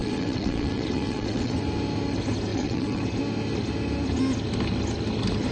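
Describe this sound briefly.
3D printer running a print: stepper motors humming in short tones that change pitch with each move, over a steady fan hiss.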